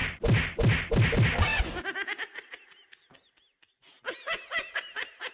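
Laughter in rapid, rhythmic ha-ha bursts, several a second: loud at first, dying down towards the middle, then breaking out again.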